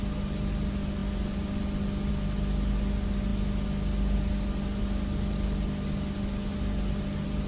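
Steady hiss with a constant low hum: the noise floor of an analogue videotape's audio track, with no program sound on it.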